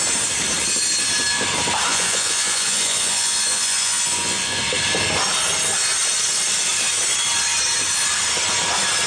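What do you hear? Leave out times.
Freight train of hopper cars rolling past steadily, wheels clicking over the rail joints with a thin, faint wheel squeal.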